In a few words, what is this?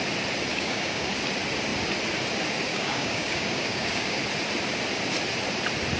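ambient noise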